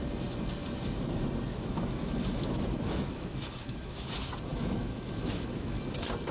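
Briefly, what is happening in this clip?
Heavy rain and strong gusting wind: rain and wind rush over the microphone with a low rumble.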